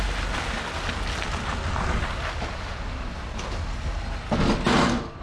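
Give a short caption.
Ford F-350 pickup with a snow plow, its engine running and changing pitch as it drives back and forth plowing.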